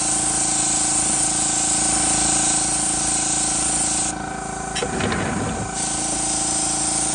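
Iwata Eclipse dual-action airbrush spraying a thin weathering wash, a steady hiss over the hum of the air compressor running. The spray stops for about a second and a half a little past the middle, then starts again while the compressor hum carries on.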